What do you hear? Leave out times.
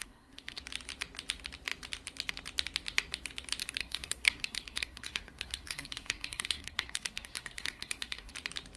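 Fast, continuous typing on a QK65 65% mechanical keyboard with lubed KTT Kang White V3 linear switches and no case foam: a dense stream of keystroke clacks.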